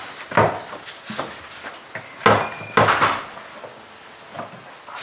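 Hard plastic knocks and creaks as the M3's loosened intake airbox is worked upward off its throttle bodies: a few sharp knocks, the loudest about two seconds in, with a short squeak among them.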